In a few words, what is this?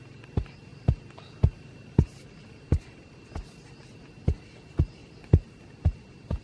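hoe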